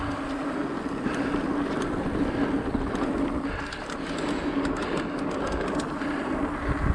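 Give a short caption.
Mountain bike ridden fast along dirt singletrack.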